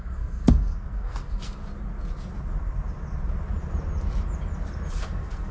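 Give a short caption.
Scattered knocks and clicks as a wooden feeder arm with metal brackets is handled and moved about.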